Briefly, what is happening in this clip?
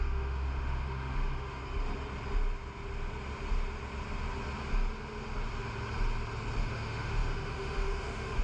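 Fire truck engines running steadily, a continuous mechanical hum under a wash of noise.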